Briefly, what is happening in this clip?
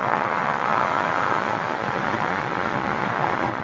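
Steady road noise of a car driving at highway speed, heard from inside the cabin: tyre roar and engine mixed with passing traffic.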